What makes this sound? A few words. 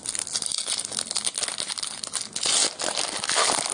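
foil wrapper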